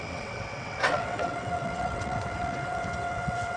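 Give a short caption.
Electric Crown forklift moving across the yard with irregular clunks and rattles.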